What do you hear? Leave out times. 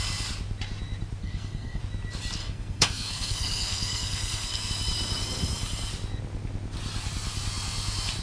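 Small electric Power Functions motors and plastic gears of a LEGO Technic Volvo L350F remote-control wheel loader whirring as it drives and works its lift arm.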